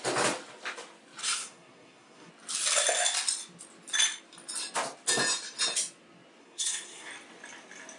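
Glassware and metal bar tools clinking and knocking as a cocktail is put together: a string of separate short clinks, with a longer clatter about two and a half seconds in.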